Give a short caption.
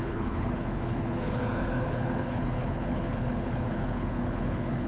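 ASV skid steer's diesel engine running steadily, heard from inside the cab as it works with loaded pallet forks, with steady whining tones that grow louder a few times.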